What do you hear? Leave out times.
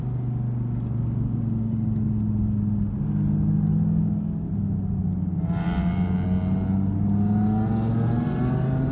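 Dodge Viper's V10 engine on a track lap, heard from on board.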